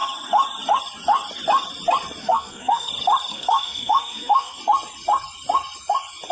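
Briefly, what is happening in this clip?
An animal calling in the dark.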